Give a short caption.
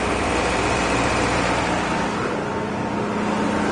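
John Deere diesel engine of a 2006 Kohler 60 kW generator running at steady speed, with no load on the load bank.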